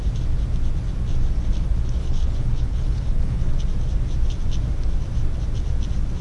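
Paintbrush laying watercolour on paper: many short, soft scratchy strokes in an irregular run, over a steady low hum.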